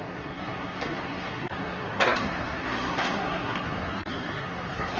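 Busy kitchen and street ambience: a steady noise of traffic and activity, broken by a few sharp clanks of steel plates and vessels, the loudest about two seconds in and another a second later.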